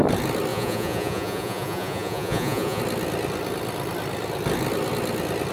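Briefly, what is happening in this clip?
Komatsu crawler bulldozer's diesel engine running steadily while working, with a few sharp clanks along the way.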